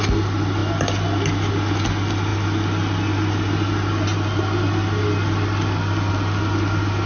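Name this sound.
fork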